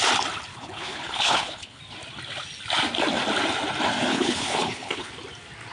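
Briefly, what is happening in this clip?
Water splashing and sloshing in repeated, irregular bursts as a man wades through a shallow pond and plunges a bamboo polo basket trap into the water.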